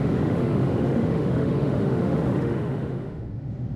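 Jet airliner cabin noise at a window seat during the takeoff run: a loud, steady roar of engines and rushing air. About three seconds in it gives way abruptly to a quieter, duller cabin drone in flight.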